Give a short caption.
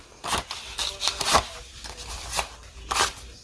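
Paper banknotes rustling as they are handled by hand and sorted into order, a series of short, irregular, faint rustles.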